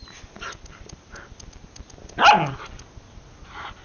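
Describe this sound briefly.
Whippets playing.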